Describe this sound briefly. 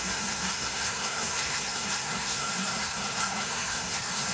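An old lathe starting up: a knock as it is switched on.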